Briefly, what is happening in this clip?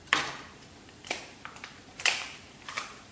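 Plastic ham packet being slit open with a knife and handled.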